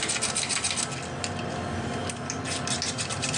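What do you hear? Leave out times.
Nuts being done up on the screws that hold a go-kart brake master cylinder to the chassis.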